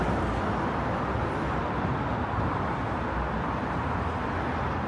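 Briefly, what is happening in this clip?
Road traffic on a wide city street: a steady wash of passing cars.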